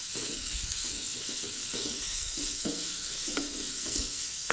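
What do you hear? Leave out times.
Grated carrot and chopped onion sizzling in hot oil in a kadai, under a steady hiss.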